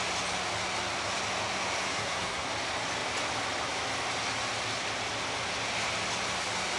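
Steady engine and road noise of a moving city bus heard from inside the passenger cabin, with a faint low hum under an even rumble. There is a single sharp click near the end.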